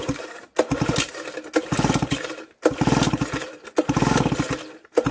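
Sachs Stamo two-stroke engine turned over by its pull-cord recoil starter, pulled about once a second, six times. Each pull is a short fast whirr of the engine spinning freely with its spark plug out and no compression, puffing oil from the freshly oiled cylinder out through the exhaust.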